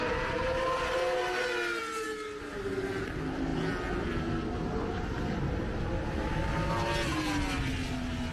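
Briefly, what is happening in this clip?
Racing motorcycles passing at speed on a race circuit, their engines high-revving. The engine pitch rises and falls as each one goes by, with about three passes in a row.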